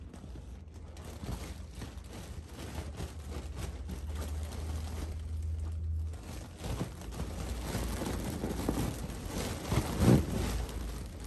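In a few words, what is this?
foil balloon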